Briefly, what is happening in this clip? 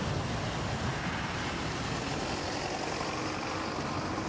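Airbus A321 twin jet engines spooling up to takeoff power: a rising whine over a heavy, steady roar.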